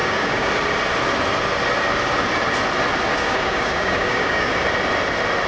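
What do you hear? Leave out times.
Steady mechanical drone of running machinery with a faint high whine, unchanging in level.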